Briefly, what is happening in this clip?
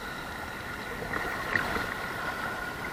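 Flowing water of the Fils river, running high after heavy rain, heard from right at the water surface.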